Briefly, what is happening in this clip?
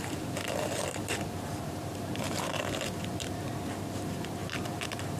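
Male Japanese rhinoceros beetle (Trypoxylus dichotomus) stridulating with his abdomen during mating: weak, scratchy chirps at irregular intervals.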